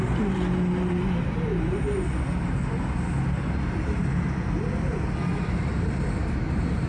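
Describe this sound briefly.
Busy city road traffic: a steady rumble of cars, vans and trucks passing on a wide multi-lane road, with faint voices mixed in.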